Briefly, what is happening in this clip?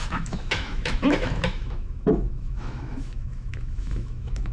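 Plastic squeegee rubbing and squeaking over wet paint protection film on a car bumper, with scattered knocks from handling the panel and film.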